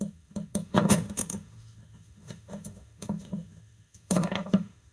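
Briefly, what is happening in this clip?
A metal ferrule and guard being worked along and off a rusty knife tang by hand: irregular metallic clicks and short scrapes.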